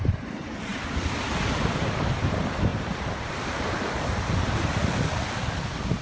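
Ocean surf washing onto a sandy beach, a steady hiss that swells about half a second in, with wind rumbling on the microphone.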